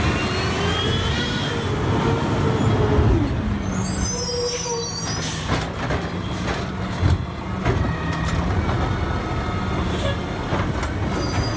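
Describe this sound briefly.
Scorpion automated side-loader garbage truck pulling up to the curb, with high-pitched brake squeals and sharp air-brake hisses. The diesel engine revs up and back down to drive the hydraulic arm, which grabs and lifts a wheeled cart.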